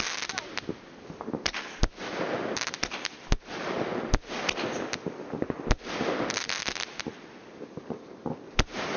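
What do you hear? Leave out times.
Aerial fireworks going off.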